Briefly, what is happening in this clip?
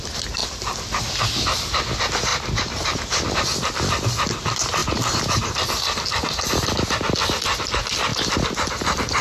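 Six-week-old Labrador puppies nursing from their mother.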